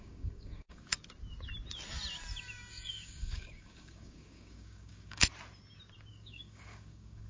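Birds chirping and whistling in short curling calls, with two sharp clicks, the louder one about five seconds in, over a low steady rumble.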